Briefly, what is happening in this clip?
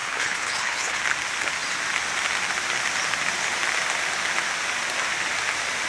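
Steady rain falling.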